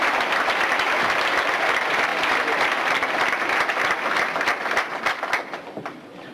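Audience applauding loudly, many hands clapping at once; about five seconds in it thins to scattered claps and dies away.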